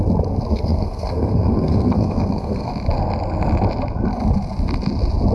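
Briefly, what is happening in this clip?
Muffled underwater noise from a diver's surface-supplied full-face mask.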